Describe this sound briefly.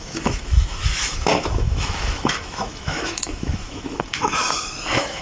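Scattered light clicks and knocks with low rumbling handling noise from a handheld phone being moved about.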